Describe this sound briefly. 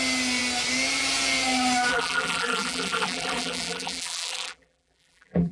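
Sanding sponge rubbed rapidly back and forth along a steel pruning-saw blade, a long run of quick scraping strokes.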